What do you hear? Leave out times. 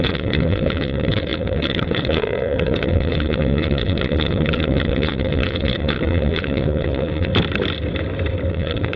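Steady rolling rumble and wind noise from a camera riding along a gravel forest track, with frequent small knocks and rattles from bumps in the surface.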